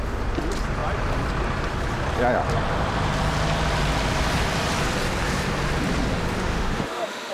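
Loud street traffic noise with a car running close by, a steady rumble that cuts off suddenly near the end.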